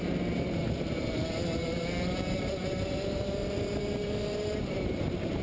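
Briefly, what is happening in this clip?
Unrestricted 125cc Rotax two-stroke kart engine heard onboard at racing speed, its pitch climbing as it revs out and falling away into the corners, over and over through the lap.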